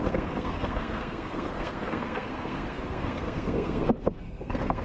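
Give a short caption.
Wind rushing over the microphone on a fast mountain-bike descent of a dirt trail, with the rumble of the tyres and irregular knocks and rattles from the bike over bumps.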